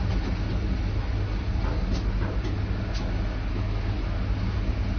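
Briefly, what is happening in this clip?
Passenger train running at speed behind a MÁV V63 electric locomotive, heard from aboard: a steady low rumble with scattered sharp clicks from the wheels on the track.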